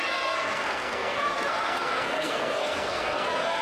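Many voices shouting and calling at once around a taekwondo court, none of them clear speech, with a few soft thuds.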